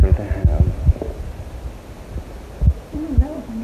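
Low, irregular thumps of a handheld phone's microphone being jostled while walking, thickest in the first second, with one more thump near three seconds. A faint voice is heard briefly early on and again near the end.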